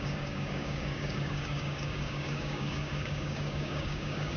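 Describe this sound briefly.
Bus diesel engine under load, heard from inside the cabin at highway speed.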